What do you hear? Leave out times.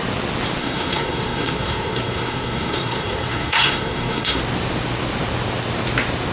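Scattered short, sharp clicks from an African grey parrot.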